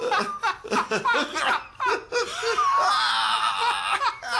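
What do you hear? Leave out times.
Two men laughing hard and long: uncontrolled belly laughter in repeated peals.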